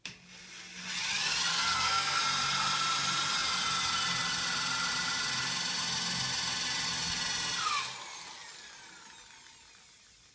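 Corded electric drill with a masonry bit boring into a stuck wine cork in the bottle neck. After a click about half a second in, the motor spins up and runs with a steady high whine for about seven seconds, then drops in pitch and winds down to a stop.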